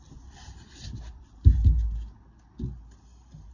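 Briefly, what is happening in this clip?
Lead sheet capping being handled and worked: irregular knocks and bumps with metallic clinks and rustling.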